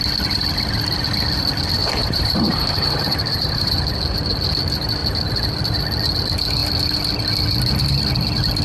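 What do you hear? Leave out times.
Insects in the summer grass trilling steadily: a continuous high, finely pulsing buzz.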